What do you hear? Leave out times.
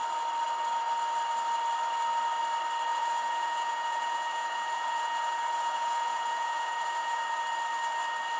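AM test tone from a signal generator, demodulated by a TTI multinorm CB radio receiver and played through its external speaker lying face down: a steady single-pitch tone over hiss.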